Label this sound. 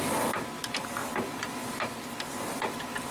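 differential gears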